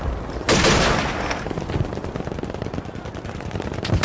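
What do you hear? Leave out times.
Airsoft rifles firing in rapid bursts: a steady crackle of shots.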